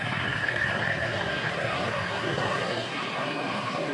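Farm tractor's diesel engine running steadily while the tractor is driven.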